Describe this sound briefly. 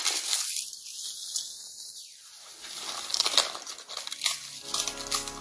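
Small paper packet crinkling as it is shaken and squeezed to empty powder into a glass bowl, in two bouts of crackle.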